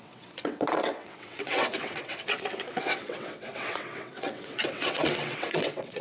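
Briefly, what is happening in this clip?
Irregular clicks, knocks and rubbing from hands and pliers working on plastic and metal parts: water-pump pliers on a hose clamp and the Airmatic compressor's intake air filter being twisted and pulled off its hose.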